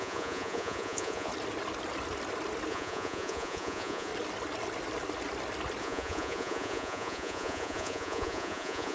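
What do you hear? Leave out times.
A shallow mountain stream running and babbling over pebbles and rocks, a steady rush and gurgle of water.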